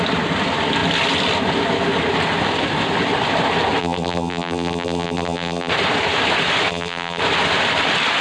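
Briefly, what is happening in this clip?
Water running steadily from a tap or hose into a container, with a low hum under the rush.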